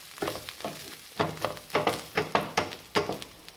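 Potato chips, peppers and onions sizzling in a non-stick frying pan while a wooden spatula stirs them, scraping and knocking against the pan in irregular strokes, about two or three a second.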